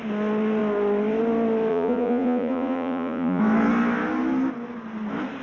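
Rally car engine pulling hard, its note rising steadily through a gear, then a short rush of noise about three and a half seconds in, after which it runs on at a lower note.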